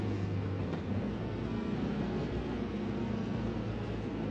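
Standard 1600cc Volkswagen Beetle's air-cooled flat-four engine running at steady revs on track, its pitch shifting slightly a few times, with wind and road noise.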